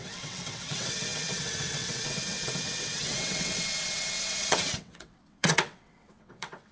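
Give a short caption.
Cordless drill drilling out the rivets that hold a car's rear bumper bracket.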